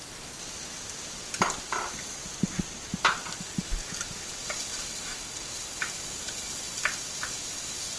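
Kitchen clatter at the stove: a cluster of knocks and clinks from dishes and utensils between about one and three and a half seconds in, then scattered light taps of a wooden spatula stirring vegetables in a frying pan, over a faint steady hiss.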